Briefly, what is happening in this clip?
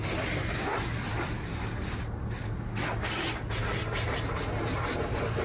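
Soft-cloth strips of a tunnel car wash's mitter curtain swishing and rubbing across the windshield and body, heard from inside the car. The rubbing comes in repeated surges over a steady low hum.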